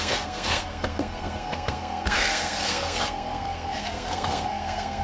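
Floury hands rubbing and dragging a ball of bread dough across a floured plastic cutting board while shaping it into a tight loaf. There are two longer scraping strokes, one at the start and one about midway, then lighter ones near the end.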